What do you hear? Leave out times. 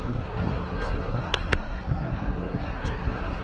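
Wind rumbling on the chest-mounted camera's microphone.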